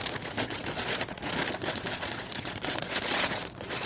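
Plastic bag of replacement CPAP filters crinkling and rustling as it is handled, in uneven bursts that are loudest about three seconds in.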